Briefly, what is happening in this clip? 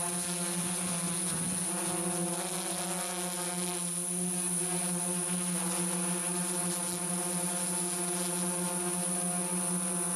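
Multirotor camera drone's propellers and motors.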